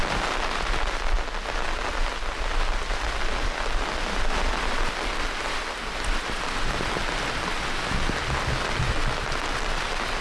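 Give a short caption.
Heavy tropical rain falling steadily: a dense, loud hiss of rain hitting surfaces, with a low rumble underneath.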